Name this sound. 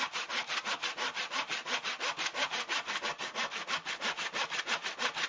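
handsaw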